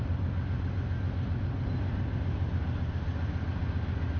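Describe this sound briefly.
Union Pacific diesel freight locomotives, led by a GE AC4400CW, running toward the listener with their engines working.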